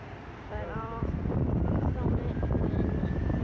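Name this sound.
wind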